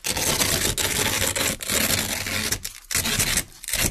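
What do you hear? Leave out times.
Velcro (hook-and-loop) strips being peeled apart one after another.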